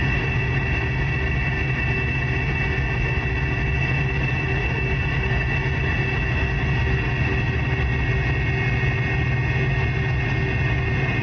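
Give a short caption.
McDonnell Douglas MD-88's rear-mounted Pratt & Whitney JT8D turbofans running steadily at taxi power, heard inside the cabin: a low drone with a steady high whine on top.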